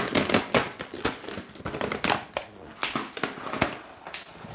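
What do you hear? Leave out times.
Coffee beans poured from a bag into the bean hopper of a DeLonghi La Specialista Arte espresso machine's built-in grinder.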